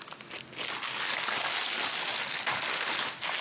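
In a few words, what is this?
plastic packaging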